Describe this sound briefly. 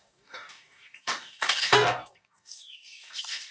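Small birds chirping.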